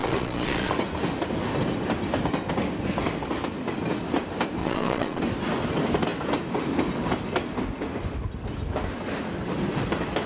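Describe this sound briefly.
Freight train of container cars passing a few feet away, its steel wheels rolling on the rails in a steady, loud rolling noise.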